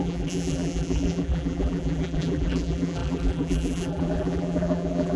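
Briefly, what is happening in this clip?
St. Charles Avenue streetcar, a Perley Thomas car, running along the tracks with a steady rumble.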